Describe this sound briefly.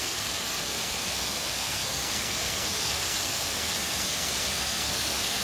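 Steady hiss of rushing water from a waterfall, growing slowly louder.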